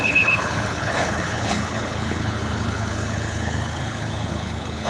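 A bus's diesel engine running with a steady low drone on a steep hill road. A brief high chirp sounds right at the start, and there are a few faint clicks.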